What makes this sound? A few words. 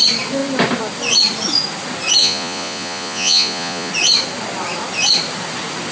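bird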